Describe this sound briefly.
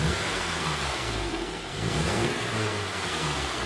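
Volkswagen Golf 7 R's turbocharged 2.0-litre four-cylinder on its stock, factory exhaust, free-revved while parked. Several rev blips rise and fall.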